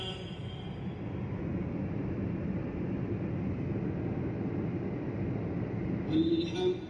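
Steady road and tyre rumble inside a car cruising at motorway speed. A chanted Quran recitation fades out about a second in and comes back, louder, near the end.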